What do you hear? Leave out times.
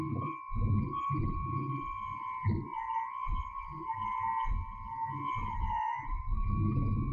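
Filtered and frequency-shifted interference from a household appliance's DC motor, picked up on a shortwave radio. It plays as a steady whistle near 1 kHz with a fainter higher tone, over choppy low bursts that come and go in a speech-like rhythm. The recordist takes these bursts for human speech drawn out of the motor noise.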